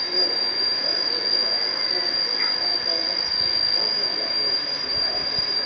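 A steady, high-pitched insect trill over a faint background murmur.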